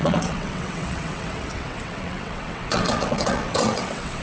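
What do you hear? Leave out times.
Metal lid of a cast incense burner being fitted onto its bowl.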